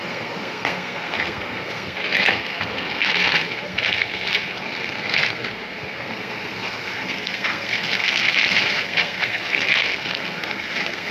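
Thin plastic bag crinkling and rustling in irregular bursts as it is handled and pulled off a boxed item, with a sharp tap about half a second in.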